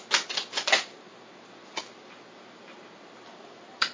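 Tarot cards shuffled by hand: a quick run of crisp card snaps, about five a second, that stops about a second in. A single faint tap follows about two seconds in.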